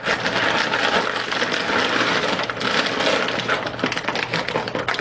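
Plastic instant-noodle packet crinkling and crackling without a break as it is twisted and pulled hard in an attempt to tear it open.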